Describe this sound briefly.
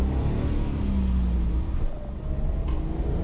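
A 1985 Suzuki Every's 550cc three-cylinder engine, heard from inside the cab, pulls away and revs up with rising pitch.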